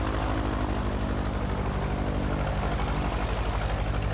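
Aerocar flying car's piston engine running steadily with a fast, even throb.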